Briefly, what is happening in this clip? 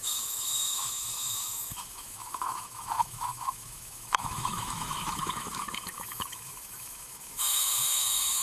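A scuba diver breathing through a regulator underwater.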